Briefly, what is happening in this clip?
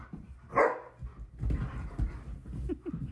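German shepherds at rough play.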